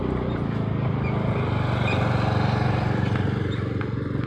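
A motor vehicle's engine passing by, its steady running growing louder to a peak midway and then fading.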